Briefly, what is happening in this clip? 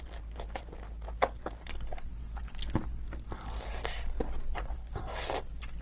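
Close-miked ASMR eating sounds: repeated crunchy bites and chewing, across several eaters and foods, starting with crunchy fried chicken.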